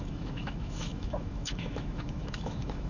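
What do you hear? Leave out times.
Ramen noodles being slurped in a long draw.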